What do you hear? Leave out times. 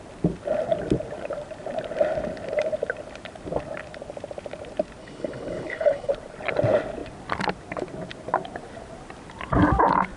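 Underwater sound picked up by a submerged camera.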